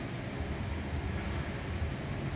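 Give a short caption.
Steady low hum of background machinery.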